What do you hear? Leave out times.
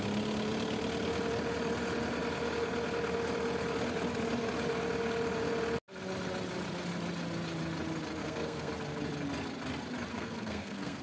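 Sonalika 745 tractor's diesel engine running while driving. Its pitch holds high.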